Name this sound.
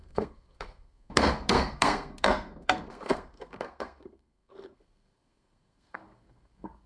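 metal rod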